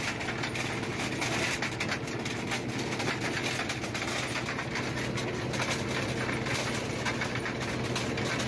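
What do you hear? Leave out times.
Rock crusher running: a steady machine hum with a continuous crackle of stone being broken.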